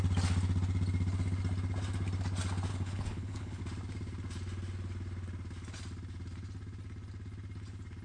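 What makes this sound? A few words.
lumber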